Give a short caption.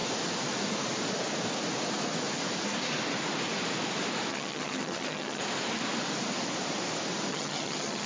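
Steady, even rush of falling water, a constant hiss with no breaks.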